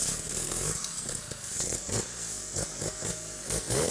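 Trials motorcycle engine running and revving in short throttle blips, with a rising rev near the end.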